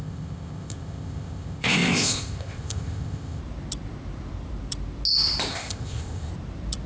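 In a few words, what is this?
thump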